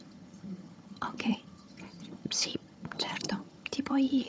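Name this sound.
whispering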